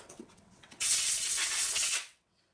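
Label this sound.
pressurised hiss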